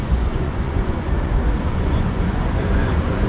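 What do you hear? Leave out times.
Steady road traffic noise from cars on a wide multi-lane city street.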